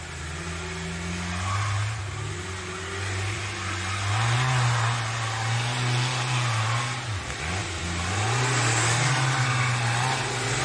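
Off-road racing vehicle's engine revving hard under load, its pitch climbing and falling with the throttle, with a short drop in revs about seven and a half seconds in before it picks up again.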